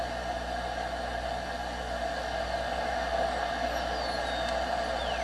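Audio from a Vectronics 40-metre direct-conversion receiver kit: a steady hiss of band noise as the tuning knob is turned. Near the end a few faint whistles slide down in pitch as it tunes across signals.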